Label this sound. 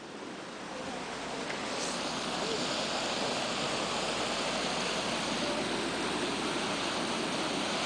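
floodwater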